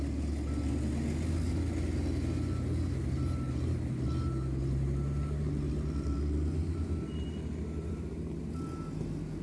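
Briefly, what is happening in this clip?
Diesel wheel loaders working a stockpile, engines running with the load rising and falling several times.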